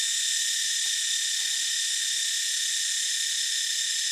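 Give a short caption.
A steady, high-pitched chorus of insects chirring without a break.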